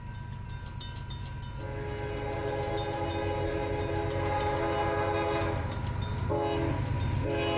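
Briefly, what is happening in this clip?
Railroad crossing bells ringing with fast, even strokes; one of them is a Safetran mechanical bell that sounds rough. An approaching Union Pacific diesel locomotive's air horn grows louder over them, blowing a long blast, a short one and a final long one held as the locomotive reaches the crossing.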